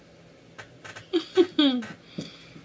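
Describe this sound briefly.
Plastic drink bottle being opened.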